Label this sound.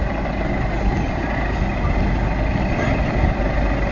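truck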